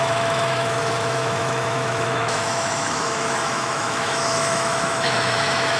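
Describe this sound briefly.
Metal lathe running and a cutting tool turning the outside profile of a bronze hub blank: a steady motor whine and low hum under the hiss of the cut, which changes in tone a few times.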